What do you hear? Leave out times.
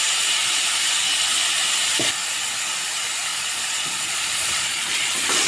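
Masala paste sizzling in hot oil in a nonstick kadai, a steady hiss.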